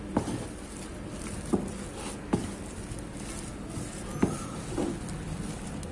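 A wooden spatula stirs and mashes potato and vegetable mixture in a bowl, with about five sharp knocks as it strikes the bowl.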